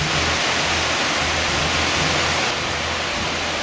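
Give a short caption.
Rushing river rapids: a steady, loud hiss of whitewater.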